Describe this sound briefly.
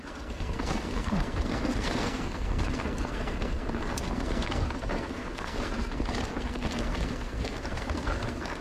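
A Giant Trance 3 full-suspension mountain bike riding a dirt forest trail, heard from a camera mounted on the rider: a continuous rush of tyre and wind noise, with many small clicks and rattles from the bike over the rough ground.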